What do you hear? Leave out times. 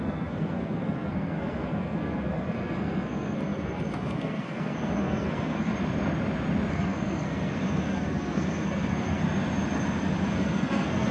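Boeing Jetfoil 929-100's gas turbines running as the foilborne hydrofoil passes at speed: a steady rush and drone.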